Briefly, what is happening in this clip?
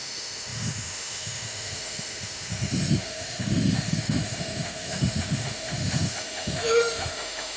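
Miniature live-steam locomotives hissing.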